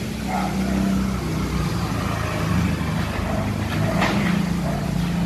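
Steady low engine hum of a motor vehicle running, with a brief rattle about four seconds in.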